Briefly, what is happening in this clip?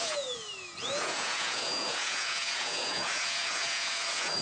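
Electric high-pressure air blower blowing dust out of a water-cooled PC's radiators: a loud rush of air under a steady motor whine, in two long bursts. Each burst ends with the whine falling away as the motor spins down.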